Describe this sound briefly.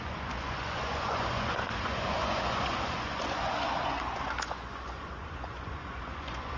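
Handling noise from a handheld camera moved about inside a parked car: scattered small clicks and rustles over a steady low rumble.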